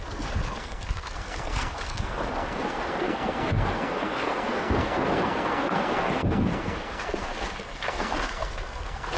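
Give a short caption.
Fast, shallow creek water rushing steadily around a wading person's legs and a canoe being lined through a swift.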